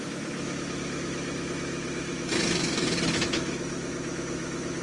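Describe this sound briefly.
OMC 3.0 four-cylinder sterndrive engine running steadily.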